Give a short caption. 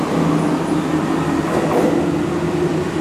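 Keihan electric train running at a station platform.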